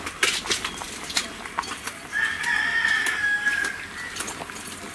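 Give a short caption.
Chickens calling.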